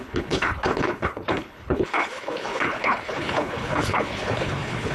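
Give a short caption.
Wooden mallet knocking thin wood strips down against the nails of a curved bending form on a plywood board, a quick irregular run of hard wooden knocks.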